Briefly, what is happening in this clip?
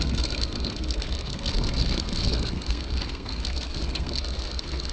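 Mountain bike riding along a gravel and dirt track, tyres crunching over the surface with small knocks and rattles from the bumps, under a heavy wind rumble on the microphone.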